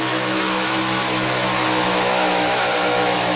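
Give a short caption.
Mini rod pulling tractors' engines on a sled pull.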